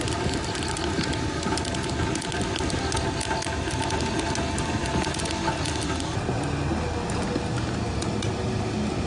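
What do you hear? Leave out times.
Wood fire burning hard in a homemade stainless-steel rocket stove: a steady rush of flame with frequent sharp crackles and pops from the burning wood.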